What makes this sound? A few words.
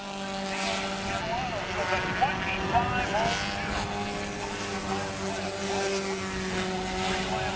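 race car engine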